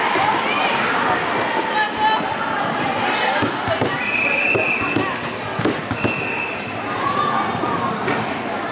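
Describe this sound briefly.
A volleyball bouncing and being struck on a gym floor.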